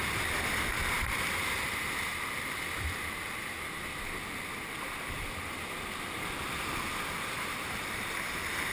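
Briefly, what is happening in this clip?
Rushing whitewater: a steady wash of churning river water with a few sharp knocks and low thumps.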